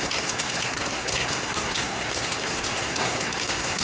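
Steady rain falling on a wet surface, an even hiss with scattered sharp drop ticks.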